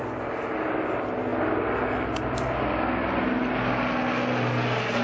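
Avro Lancaster bomber flying low overhead, its four Rolls-Royce Merlin piston engines making a steady propeller drone that grows louder as it approaches.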